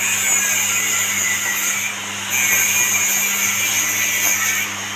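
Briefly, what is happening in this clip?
A horizontal ribbon feed mixer and its screw conveyor running, with a steady low hum under a rushing hiss of ground feed being churned and poured into the trough.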